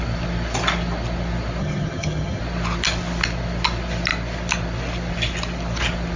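White slime being worked out of a small clear plastic container by hand, giving a run of five sharp little clicks a little past halfway, about two or three a second, over a steady low hum.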